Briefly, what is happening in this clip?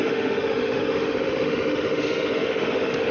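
Drop tower ride machinery running with a steady, even hum holding two constant tones, during a test cycle of the ride.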